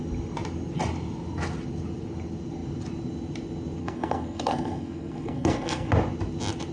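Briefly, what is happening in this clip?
Kitchen clatter: scattered knocks and clinks of dishes and a drinking glass being handled.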